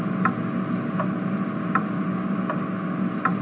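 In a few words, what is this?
ticking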